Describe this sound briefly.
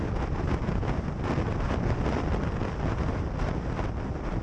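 Wind buffeting the microphone of a moving motorcycle, a steady low rush with the motorcycle running underneath it.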